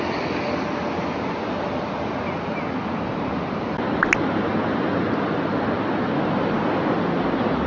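Steady rushing background noise, with two sharp clicks close together a little past halfway.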